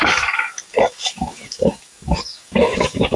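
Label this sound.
wild boar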